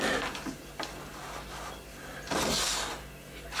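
Handling noises from a switched-off compact trim router as its cutting depth is reset and it is moved on its sled: a single sharp click about a second in, then a brief scrape a little past halfway.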